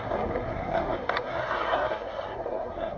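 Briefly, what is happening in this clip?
Nissan Patrol off-roader on tractor tyres driving across a grassy field toward the listener.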